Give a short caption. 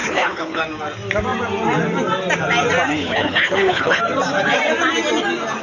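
A crowd chattering, with many voices talking over one another at once.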